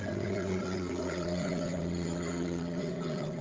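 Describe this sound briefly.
Freshly rebuilt Fiat harvester diesel engine running on its first test run.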